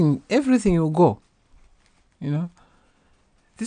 Harmony farm, Choma, Zambia - Talking with Esnart about Ilala crafts
I had just come to Zambia for a couple of days, and at the morning of the interview recording, was about to cross the border back to Binga Zimbabwe. I had brought along as a little gift for Esnart, one of the ilala bags by Zubo women; and this is one of the subjects discussed here in conversation. We are comparing the bag produced by Zubo with some other ilala bags, we happen to have at hand. The interview is thus in parts particularly addressed to the Zubo women, as Esnart’s feedback, knowledge sharing and solidarity message to the women in the Zambezi valley.